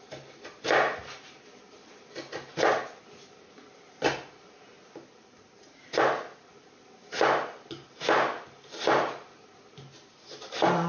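Knife chopping down onto a cutting board: about nine separate sharp knocks, spaced unevenly about a second apart.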